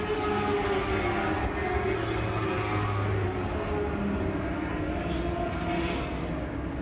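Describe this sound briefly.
A pack of Lightning sprint cars, mini sprint cars with motorcycle engines, racing on a dirt oval. The engines run loud and steady, their pitch rising and falling in long sweeps as the cars work the turns and straights.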